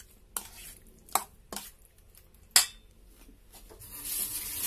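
Metal spoon clinking and scraping against a stainless steel bowl while stirring chicken wings in a thick marinade: four sharp clinks, two of them louder, then about a second of soft hissing noise near the end.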